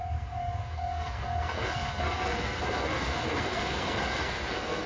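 A 681 series limited-express electric train passing at speed, its wheel-on-rail noise swelling over a low rumble and then cutting off suddenly near the end. Throughout, a level-crossing bell rings at an even beat of about twice a second.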